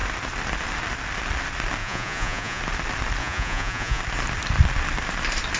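Steady rain falling, an even hiss, with a low rumble underneath and one low thump a little before the end.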